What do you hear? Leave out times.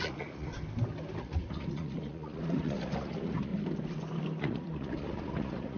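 Outboard motor idling on a boat, a steady low hum under wind and water noise, with rod and reel handling sounds.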